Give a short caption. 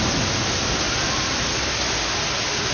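Heavy thunderstorm downpour falling steadily.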